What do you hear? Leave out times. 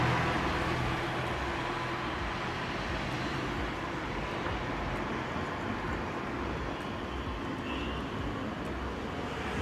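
Road traffic on a city street: a steady wash of engine and tyre noise from passing vehicles.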